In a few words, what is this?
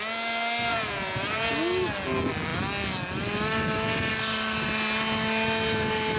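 model airplane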